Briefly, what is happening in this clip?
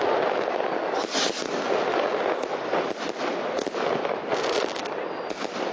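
Many fireworks going off at once: a dense, continuous crackle of bangs and pops, with a few short hisses of rockets now and then.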